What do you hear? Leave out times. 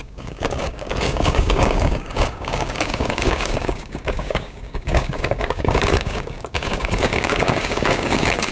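Brown kraft-paper bag crinkling and rustling in uneven bursts as it is handled and opened by hand, with short quiet gaps between.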